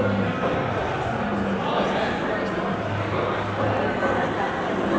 vir2Ual3 - Vir2Ual Aporee in background